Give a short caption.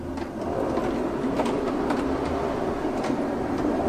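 Gauge 1 brass model of the DR class 18.2 steam locomotive 18 201 running on its test track: the motor and gear drive whir, with many small clicks from the wheels on the rails.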